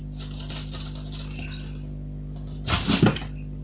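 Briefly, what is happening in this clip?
A young rescued kitten's claws scratching and rustling on a lace curtain as it climbs.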